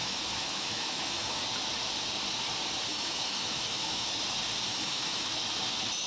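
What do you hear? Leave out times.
Rural outdoor ambience: a steady high hiss.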